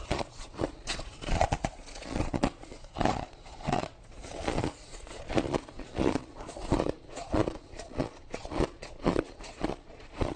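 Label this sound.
ice chewing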